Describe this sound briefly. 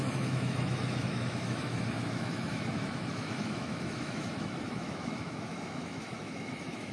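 A CC 203 diesel-electric locomotive hauling four coaches approaches and passes.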